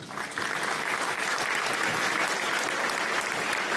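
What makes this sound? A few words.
applause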